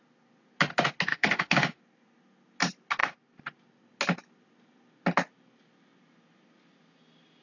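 Computer keyboard keys clicking as someone types: a quick run of keystrokes about half a second in, then single keystrokes spaced over the next few seconds, stopping about five seconds in.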